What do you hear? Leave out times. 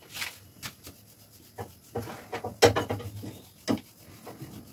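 Irregular kitchen clatter: sharp knocks and clicks of metal tongs against a tava and stove as rotis are turned over a gas burner, over a faint low hum.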